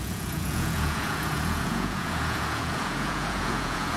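1962 Morris Mini Traveller wagon's small engine running steadily as the car drives slowly.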